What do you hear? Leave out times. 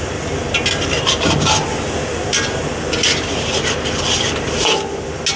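Steel ladle scraping and clanking against a large iron kadai as chicken liver is stir-fried, with the pan sizzling.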